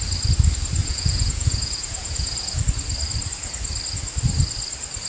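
Insects chirping: a high trill that pulses about twice a second over a steadier, thinner high trill, with an irregular low rumble underneath.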